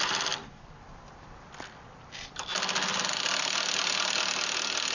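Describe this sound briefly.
Cordless drill turning a 3/4-inch socket to tighten the spring bar jack screw of a weight-distribution hitch.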